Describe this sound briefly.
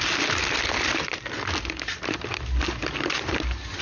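Footsteps of a person walking, with crackling, rustling handling noise on a hand-held camera's microphone.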